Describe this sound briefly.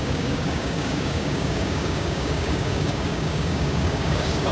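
Steady engine drone and road noise inside a moving vehicle's cab, cruising at a constant speed on an open road.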